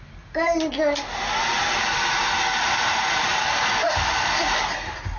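Handheld hair dryer switched on about a second in, blowing steadily with a faint whine for about three and a half seconds, then switched off and winding down. A child's short voice comes just before it starts.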